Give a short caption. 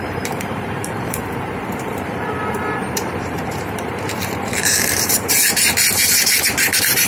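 A scrap of burst balloon rubber being worked at the lips and between the fingers to make a tiny bubble.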